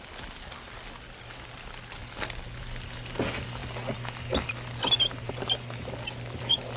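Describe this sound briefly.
Outdoor hose spigot being turned off by hand.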